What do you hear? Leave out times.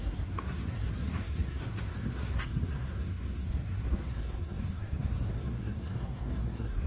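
Evening insect chorus: a steady, high-pitched insect drone that never lets up, with a few faint short chirps scattered through it.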